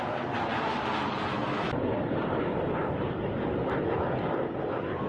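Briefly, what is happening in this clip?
Fighter jet engine noise from aircraft flying overhead.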